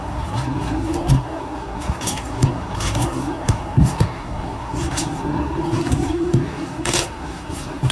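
A knife cutting a roll of soft yeast dough into pieces on a pastry mat, and hands handling the dough: a few soft, scattered taps and scrapes over a faint steady hum.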